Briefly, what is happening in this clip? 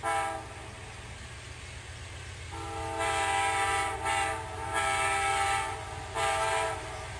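Locomotive horn of an approaching train sounding several chord blasts.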